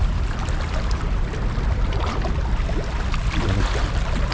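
Steady wash of sea water against shoreline rocks, with a low rumble underneath and a few small clicks.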